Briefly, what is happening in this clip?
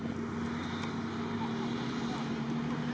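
Off-road vehicle engine idling steadily, a constant low hum with no change in revs.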